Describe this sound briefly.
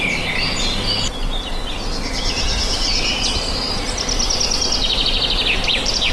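Several songbirds singing at once: a chorus of overlapping chirps, rapid trills and runs of short repeated notes.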